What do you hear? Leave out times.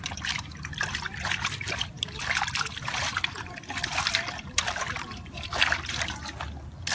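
Hands sloshing and rubbing in a metal bowl of water, washing with irregular splashes and trickles.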